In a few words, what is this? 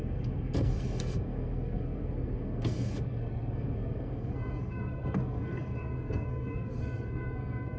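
crossing gate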